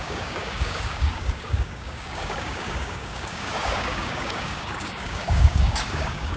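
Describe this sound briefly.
Wind buffeting the microphone in uneven low gusts over a steady hiss of sea water lapping.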